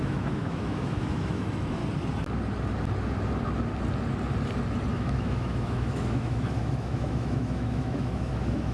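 A vehicle engine running steadily, deep and low, with no revving.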